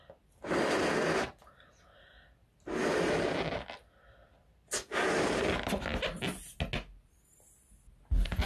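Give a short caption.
A person blowing up a rubber balloon by mouth.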